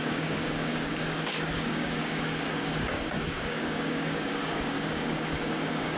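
Electric box fan running with a steady hum, with a few small clicks about one and a half and three seconds in.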